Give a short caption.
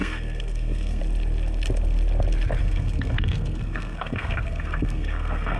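Muffled underwater sound heard through a dive camera's housing.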